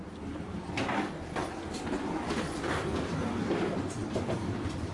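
Wheeled suitcases rolling along a jet bridge floor with footsteps, a steady rumble broken by irregular clacks as the wheels cross floor joints, over a low hum.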